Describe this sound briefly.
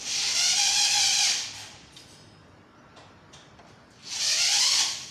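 Electric drill driving screws into a wooden bed frame in three bursts.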